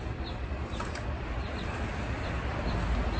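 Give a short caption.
Rake scratching and scraping over dirt.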